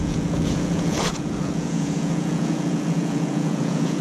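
Paper towel rustling as it is handled, with one short, sharp rustle about a second in, over a steady low hum.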